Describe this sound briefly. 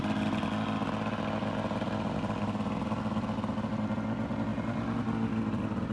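Mercury 75 hp two-stroke outboard motor idling steadily while tilted up on its trailer.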